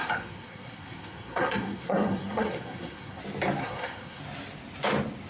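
Kitchen things being handled: about six sharp knocks and clatters, the loudest near the end.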